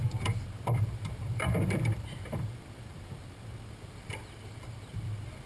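Knocks and rattles on a boat deck as a just-caught bass is taken out of a landing net and handled, loudest about one and nearly two seconds in, then a few softer ticks.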